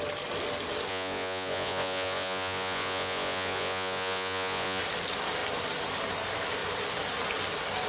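Methi chicken curry sizzling and bubbling in a pan, a steady crackling hiss. The gravy is cooking down until the oil separates, the sign that the dish is done.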